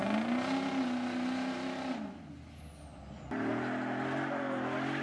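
Pickup truck engine revved up and held at high revs for about two seconds, then let back down. A second high, steady rev starts abruptly just past the middle.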